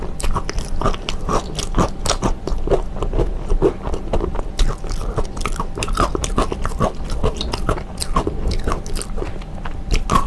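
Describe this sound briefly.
Utz Honey Wheat Braided Twists, hard wheat pretzel sticks, bitten and chewed close to a clip-on microphone.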